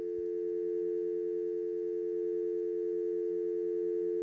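Telephone dial tone: a steady two-note hum, unbroken, on the line once the call has been hung up.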